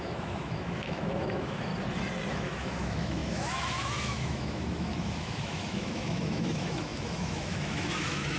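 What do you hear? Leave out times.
KingKong 110GT brushless micro racing quadcopter buzzing at a distance.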